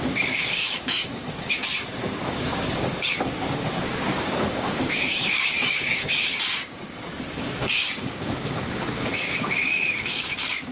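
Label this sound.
train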